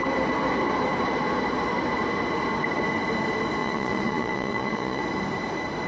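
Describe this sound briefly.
Heathrow Express electric train pulling into the platform and slowing.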